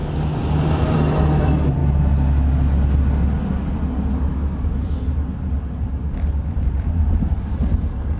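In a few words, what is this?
road traffic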